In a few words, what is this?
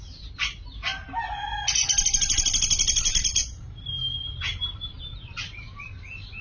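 woodpecker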